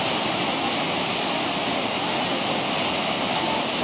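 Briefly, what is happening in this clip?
Sogi Falls on the Sendai River rushing over a weir and through a rocky gorge, a steady, loud wash of whitewater.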